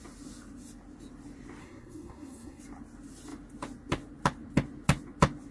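A hand patting a belly: about six quick slaps, roughly three a second and growing louder, starting about two-thirds of the way in, over quiet room tone.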